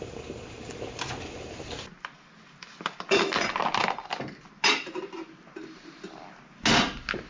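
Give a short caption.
A cooking utensil clinking and scraping against a pot as pasta and bolognese sauce are stirred.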